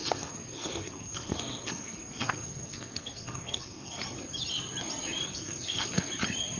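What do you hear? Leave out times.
Steady high-pitched drone of insects, with faint scattered clicks and taps.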